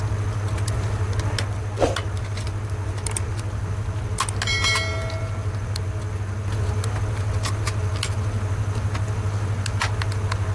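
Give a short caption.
A small screwdriver prying apart the snap-fit plastic case of an AC remote control. Scattered sharp plastic clicks and snaps sound as the clips give, over a steady low hum.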